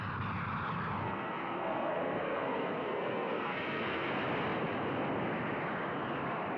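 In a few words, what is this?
jet aircraft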